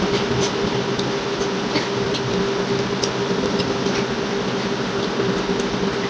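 Eating by hand: small scattered clicks and smacks of chewing and fingers working rice and chicken curry, over a steady hum in the room.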